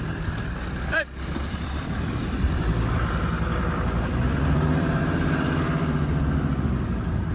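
Vehicle engine heard from inside the cab while driving slowly across a field, running steadily and then speeding up and easing off again in the middle. There is a short break in the sound about a second in.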